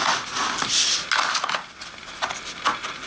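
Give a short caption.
Dog nosing and pawing at a plastic Nina Ottosson treat puzzle on a wooden floor, shoving its sliding tiles and knocking the plastic board and pieces: a continual irregular clatter of light plastic clicks and knocks, with short pauses.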